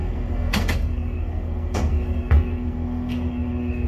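Passenger train carriage in motion: a steady low rumble with a few sharp knocks and clicks, and a steady hum setting in about halfway through.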